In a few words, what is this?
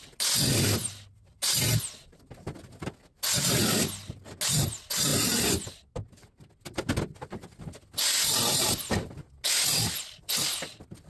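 metalworking tool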